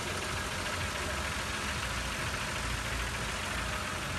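Engines of several off-road 4x4s idling together, a steady low sound with no revving.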